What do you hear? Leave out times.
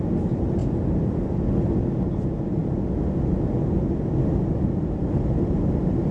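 Steady cabin noise inside a Boeing 737-500 in flight: its CFM56-3 engines running and air rushing past the fuselage, a deep, even drone with no change in level.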